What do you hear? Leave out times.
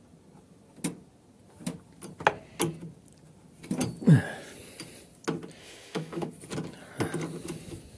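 Metal clicks, clinks and knocks of an L-shaped socket wrench loosening the terminal nuts on a ride-on mower's starter solenoid.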